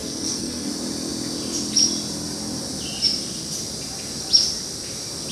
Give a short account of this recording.
In the initial hiking path one can hear the antrophony felt at the place as well the variety of birds inhabiting the place.